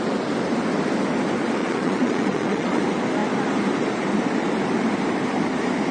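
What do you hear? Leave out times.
River rapids: white water rushing and churning over rocks, a steady, unbroken roar of water.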